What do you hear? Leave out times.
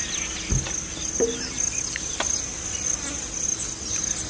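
Steady high-pitched insect chorus, with a few dull thumps and light taps as foil food trays and foil parcels are handled on a metal platter.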